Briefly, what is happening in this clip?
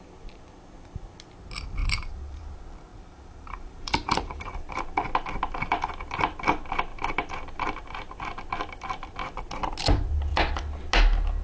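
Small screwdriver and tiny screws working on a KBDPad MKII number pad's case.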